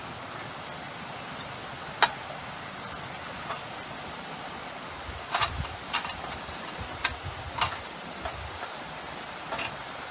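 Sharp clinks and knocks of metal camping coffee gear being handled and set down: one about two seconds in, a cluster around the middle and another near the end. Under them runs the steady hiss of a stream.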